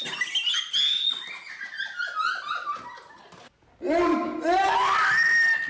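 A woman screaming in fright: a long, high scream at the start that falls away into shorter cries, then a second loud, high scream from about four seconds in.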